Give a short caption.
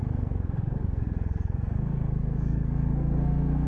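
Motorcycle engine running steadily while riding along.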